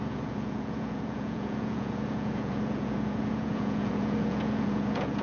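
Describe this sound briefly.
A fishing boat's engine running steadily with a low hum.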